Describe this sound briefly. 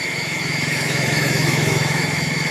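Newborn puppies squeaking and whimpering as they crowd in to nurse, with short clicky suckling sounds.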